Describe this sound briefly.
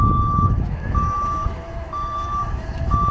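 Reversing alarm of a 2005 Hyster 1.80 battery-electric forklift.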